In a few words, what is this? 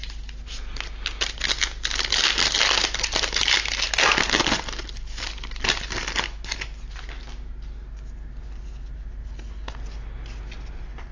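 card pack wrapper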